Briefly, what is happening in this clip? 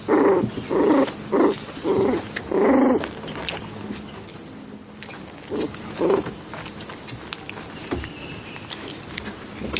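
Cheagle (Chihuahua–beagle mix) puppy play-growling.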